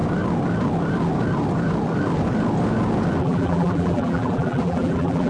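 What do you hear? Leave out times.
Police cruiser siren running in a rapid, evenly repeating yelp, heard from inside the car over steady engine and road noise during a pursuit.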